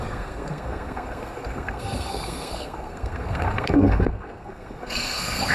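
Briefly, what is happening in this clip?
Scuba diver breathing through a regulator, heard underwater through the camera housing.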